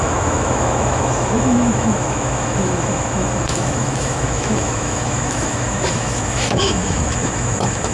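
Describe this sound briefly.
Crickets chirring steadily in a high, unbroken tone, with sharp taps on a glass sliding door.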